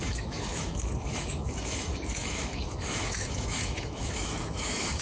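Footsteps crunching through dry fallen leaves: faint, irregular crackling steps.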